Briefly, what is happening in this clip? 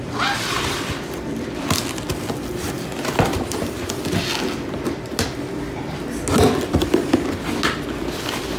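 Cardboard shipping box being opened by hand: packing tape slit and torn, cardboard flaps rustling and crinkling.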